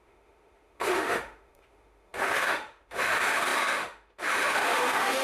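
Prestige electric mixer grinder run in four short pulses, the motor spinning up and winding down each time, with the last burst the longest, as it grinds betel leaves and gulkand with a little milk into a paste.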